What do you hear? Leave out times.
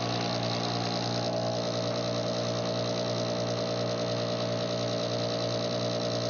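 Farm tractor running a silage blower through its PTO shaft, a loud, steady mechanical drone with a fast rattle as chopped corn silage is blown up the silo fill pipe.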